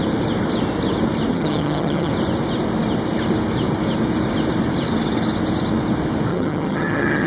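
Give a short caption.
Outdoor ambience.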